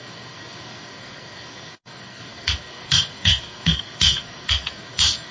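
Low room hiss, then from about halfway a quick, uneven run of about eight sharp clicking taps, as of plastic painting tools knocking on a Gelli printing plate and stencil.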